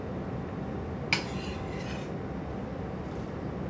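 A single sharp clink of kitchenware about a second in, ringing briefly, over quiet room tone.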